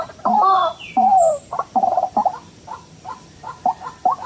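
White-breasted waterhen calling: three long, loud notes, then a run of shorter, fainter repeated notes at about two a second. A faint high whistle from another bird sounds near the start.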